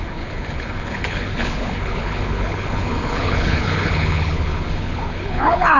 Walking in the road, Through different Various shops, Binaural recordings, Zoom H4n+ Soundman OKM II
Taipei City, Taiwan